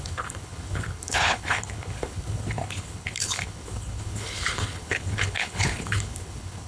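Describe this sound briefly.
A tabby cat chewing and nibbling at a slice of pizza: faint, irregular small clicks and crunches.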